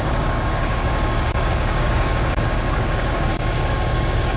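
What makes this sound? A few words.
diesel engine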